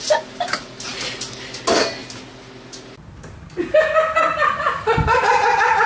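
A person laughing in quick, high-pitched bursts, starting about four seconds in, after a few brief faint sounds.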